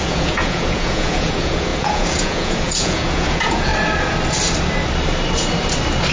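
A few faint, light clicks and taps of utensils and containers against a cooking pot, spread out over a low steady hum.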